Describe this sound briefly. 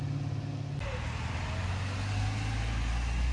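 Cars driving past one after another, engines accelerating.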